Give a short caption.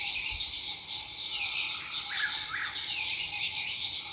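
Evening chorus of frogs and insects, a steady high trilling.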